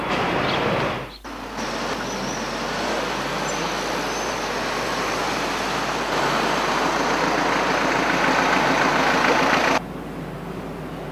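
City street traffic noise: a steady rush of cars driving past, briefly dipping about a second in. Near the end it cuts off suddenly to a quieter room tone.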